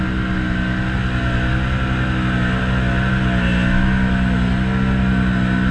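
Can-Am Maverick Sport XMR side-by-side's engine held at high, steady revs as it ploughs through a deep mud hole, wheels churning.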